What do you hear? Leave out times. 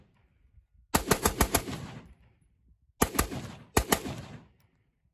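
AR-15 rifle firing rapid semi-automatic strings of shots: a few single shots.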